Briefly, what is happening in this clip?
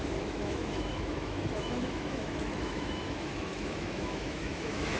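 Steady rumbling background noise of a large warehouse store, with faint scattered clicks and rattles.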